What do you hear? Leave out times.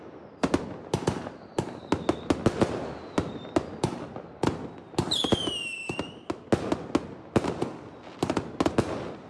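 Fireworks going off close by: a dense, unbroken run of sharp bangs and crackling pops. Four loud whistles fall in pitch among the bangs, spread through the stretch.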